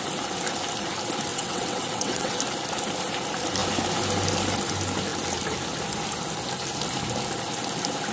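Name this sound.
rain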